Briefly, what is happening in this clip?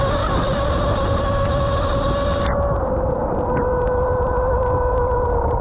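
A 72-volt Sur-Ron electric dirt bike's motor whining.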